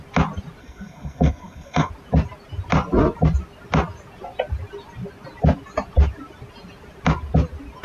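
Computer mouse buttons clicking: about a dozen sharp, irregular clicks, some in quick pairs, against faint room tone.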